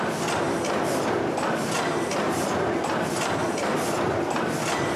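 Large slow-speed stationary gas engine, the 600 horsepower Snow engine, running with an even, rhythmic clacking of its valve gear and crank, about two beats a second, over a steady mechanical hum.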